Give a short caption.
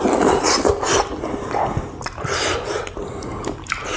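A person eating by hand: wet chewing and mouth clicks from mouthfuls of rice and pork curry, with soft sounds of fingers mixing rice on a wooden board.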